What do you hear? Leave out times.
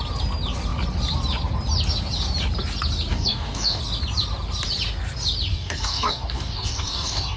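Spoons clinking and scraping on plates as people eat. Chickens cluck and small birds chirp continually in the background.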